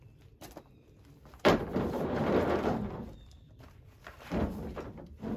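Folding camp cot with a metal frame being loaded into a pickup truck bed: a sharp knock about one and a half seconds in, then a scraping slide of a second and a half, and more bumps and knocks near the end as it is pushed further in.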